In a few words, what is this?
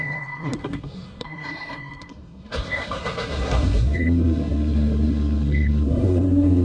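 car engine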